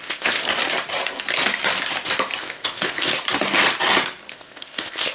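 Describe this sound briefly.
Paper microwave popcorn bag crinkling and rustling as it is handled and pulled open, in irregular bursts.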